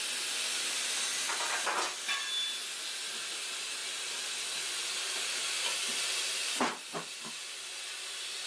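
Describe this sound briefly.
Bridgeport Torq-Cut TC4G CNC vertical machining centre homing its axes to their reference positions: a loud, steady hiss that shifts in level several times.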